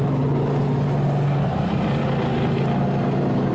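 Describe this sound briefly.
Vintage modified stock cars racing around a short oval: several engines running hard at once, their pitch rising and falling as the cars accelerate out of the turns and pass by.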